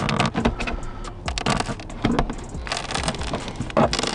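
Adhesive-backed LED light strip being peeled off the plastic under-dash trim by hand, giving an irregular crackling and tearing as the glue lets go.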